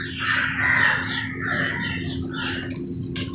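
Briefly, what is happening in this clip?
Birds calling over and over in short, closely repeated notes, with a steady low hum underneath.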